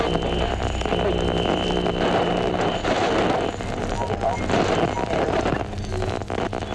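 Several voices talking over one another at once, a dense babble with no single clear speaker, dropping in level near the end.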